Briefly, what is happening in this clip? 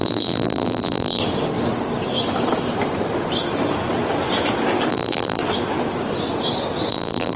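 Small songbirds chirping.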